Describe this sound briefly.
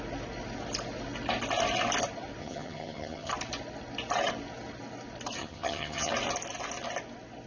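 Aquarium gravel siphon drawing water and substrate.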